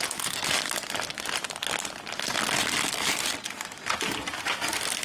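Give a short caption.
Clear plastic bags holding model-kit parts on their runners crinkling as they are handled, in irregular bursts with a couple of short lulls.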